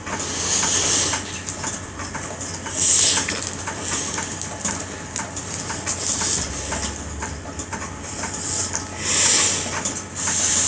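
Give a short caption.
Battery-operated lucky cat (maneki-neko) waving its paw: the small mechanism inside ticks faintly and steadily with each swing. Irregular soft hissing swells come and go over the ticking.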